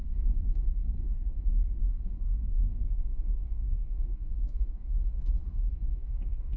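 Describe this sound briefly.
Steady low rumble, with a few faint clicks scattered through it.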